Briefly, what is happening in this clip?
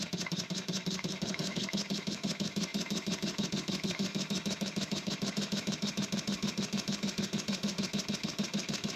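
Scratch-built live steam engine running steadily.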